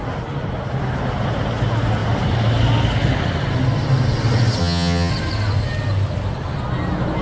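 Large buses driving past close by one after another: engine rumble and tyre noise that swell to a peak through the middle, ease off briefly near the end, then rise again as the next bus passes.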